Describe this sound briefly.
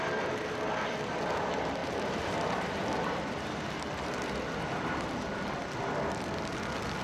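Jet aircraft engine noise.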